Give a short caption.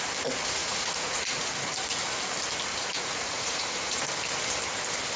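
Rain falling.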